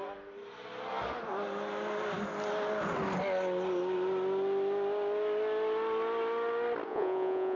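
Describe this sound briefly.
Race car engines at full throttle on a hillclimb, the revs climbing and dropping back again and again at each gear change.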